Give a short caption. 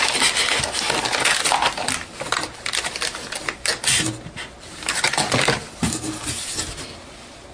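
Plastic-wrapped inkjet cartridges and their cardboard packing tray being handled.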